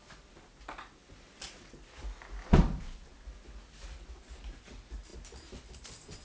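A single dull thump about two and a half seconds in, among scattered light clicks and knocks; near the end a faint high crackle.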